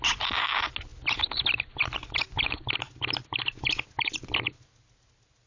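Barn owls at very close range making a rapid series of short, raspy sounds: one longer rasp near the start, then about a dozen short ones at two or three a second, stopping about four and a half seconds in.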